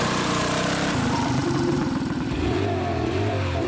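Mega Moto 80 mini bike's engine running as the bike is ridden, with a rapid even firing pulse. About two-thirds through, the engine sound gives way to steady low tones and repeated rising-and-falling tones.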